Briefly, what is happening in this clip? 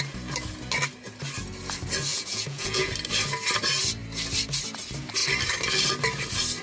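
A hand rubbing ghee around the inside of an aluminium pot, greasing it for cake batter.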